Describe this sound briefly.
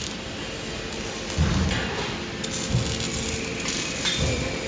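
Metalworking factory noise: a steady hiss with scattered metallic knocks and clanks, with welding on the steel wheelbarrow frames going on in the shop.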